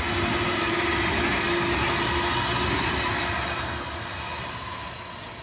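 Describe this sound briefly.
Electric tram passing by.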